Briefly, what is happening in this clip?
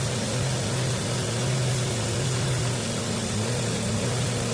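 Homemade motor-driven saw running steadily while cutting a curve in Sintra (PVC foam) board.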